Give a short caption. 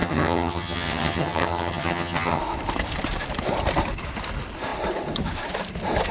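Mountain bike descending a dirt forest singletrack: a continuous rumble of tyres over earth, roots and stones, with rapid irregular knocks and rattles from the bike.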